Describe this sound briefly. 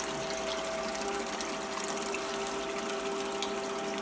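Water rushing steadily down a small reduction sluice over a Dream Mat mini cell, under the steady hum of a recirculating pump.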